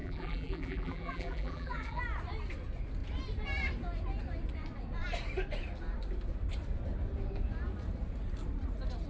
碧湖公園, Taipei City - children on the floor painting
Community Activities, Many children on the floor painting, Aircraft flying through